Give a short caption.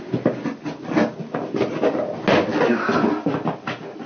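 Cardboard shipping box being opened by hand: scattered rustling and clicking of cardboard and packing.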